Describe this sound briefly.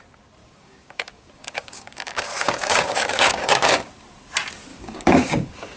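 Clear plastic blister packaging being handled, crinkling and clicking in two bouts of rustling with sharp clicks.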